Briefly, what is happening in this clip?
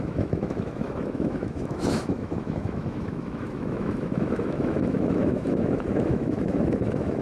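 A herd of American bison running past over snow.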